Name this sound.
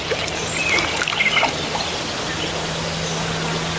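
bird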